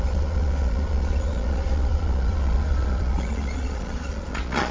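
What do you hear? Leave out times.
Excavator's diesel engine running steadily.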